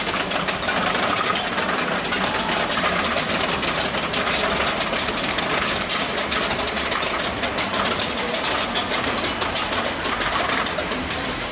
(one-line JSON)
{"title": "Santa Monica, USA, rollercoaster, recorded by VJ Rhaps", "latitude": "34.01", "longitude": "-118.50", "timezone": "Europe/Berlin"}